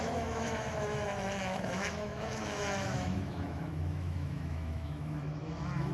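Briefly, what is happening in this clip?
Track-day cars' engines running hard around a circuit, their notes rising and falling in pitch as they accelerate and lap past.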